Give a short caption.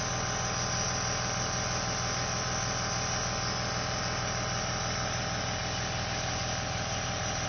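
Compressor nebulizer running steadily, a continuous motor hum with an even hiss of air, while it drives medication mist into a nebulizer cup for a cat's aerosol treatment.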